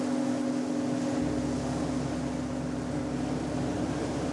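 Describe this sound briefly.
Sea surf washing over a rocky shore, with steady low humming tones from a resonating gong held over it.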